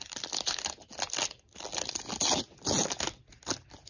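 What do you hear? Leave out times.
Plastic wrapper of a Panini Prizm trading-card pack being torn open and crinkled by hand.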